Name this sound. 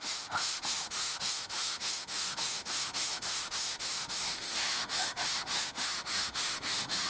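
sandpaper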